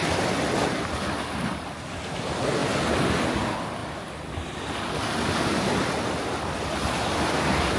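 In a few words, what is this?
ocean waves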